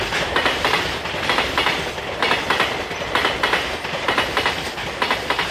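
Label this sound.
freight train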